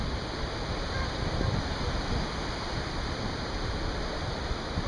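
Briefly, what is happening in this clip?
Steady rush of surf breaking and washing up a sandy beach.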